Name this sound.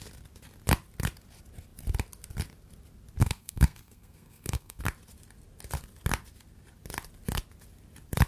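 cardboard scratching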